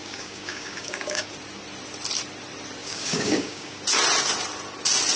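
Handling noises from unpacking a wall fan: light knocks and rustles, then two louder crinkling rustles of plastic packaging wrap near the end.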